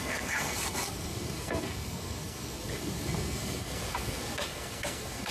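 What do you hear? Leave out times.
A small hand saw cutting bamboo in several bouts of quick back-and-forth strokes, over the steady rush of a stream.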